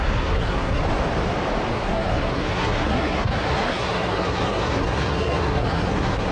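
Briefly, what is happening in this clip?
Ocean surf washing onto the beach in gentle swells, with wind buffeting the microphone.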